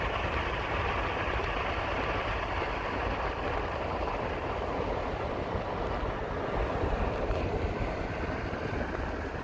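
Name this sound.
car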